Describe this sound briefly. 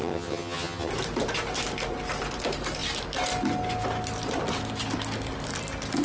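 Five-week-old whippet puppies scrambling in and over cardboard boxes: scattered taps, scrapes and rustles of cardboard and of paws on the floor.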